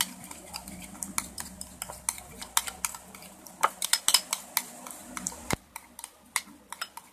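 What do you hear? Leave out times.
Metal spoon stirring a glue and baby oil mixture in a glass bowl, repeatedly clinking and scraping against the glass.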